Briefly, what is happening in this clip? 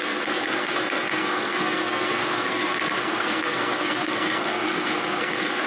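Electric motor running steadily, spinning a wooden bandsaw wheel on its shaft, with a steady hum.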